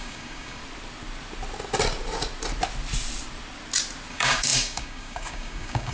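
Shrink-wrapped cardboard trading-card box being slit with a utility knife and handled: light scratching and taps, two sharp clicks a little after halfway, and the plastic wrap starting to crinkle near the end.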